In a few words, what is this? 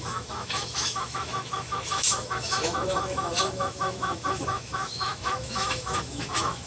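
chicken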